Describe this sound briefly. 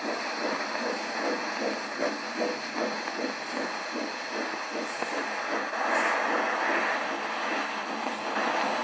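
Fetal heartbeat picked up by a handheld Doppler and played through its speaker.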